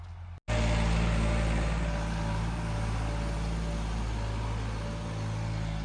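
Farm tractor's diesel engine running steadily and loud. It cuts in abruptly after a brief dropout about half a second in.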